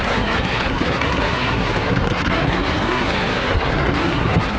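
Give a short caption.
Loud, steady wind noise buffeting the microphone of a moving motorcycle, mixed with the running of the Yamaha XT600E's single-cylinder engine.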